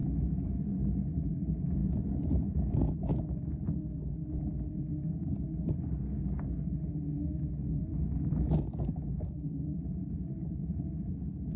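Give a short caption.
Steady low rumble of a ride along a deep-sand trail, tyres churning sand with wind on the microphone, under a faint steady whine.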